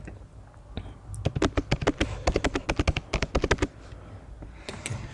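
Typing on a computer keyboard: a few scattered key clicks, then a quick run of keystrokes for about two and a half seconds, and a few more clicks near the end.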